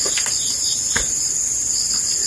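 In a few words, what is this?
insects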